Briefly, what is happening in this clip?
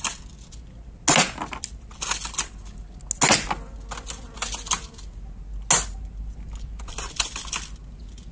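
Cheap toy MP40-replica BB gun being cocked and fired one shot at a time.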